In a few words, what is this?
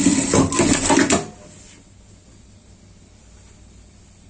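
sewing machine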